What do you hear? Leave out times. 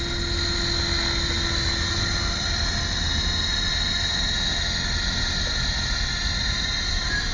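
A 450-class electric RC helicopter hovering and manoeuvring low: a steady high motor-and-gear whine over the hum of the spinning rotor, wavering a little in pitch.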